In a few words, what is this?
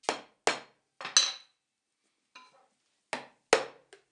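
coconut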